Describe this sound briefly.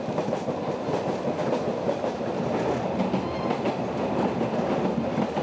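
Wooden carriage of the Palma–Sóller narrow-gauge train running steadily along the track, its wheels giving a constant rolling noise with many small clicks.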